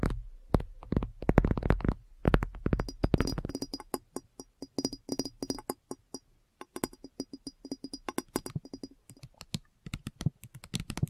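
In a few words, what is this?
clicks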